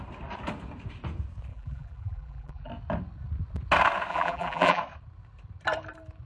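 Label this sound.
dog chewing ice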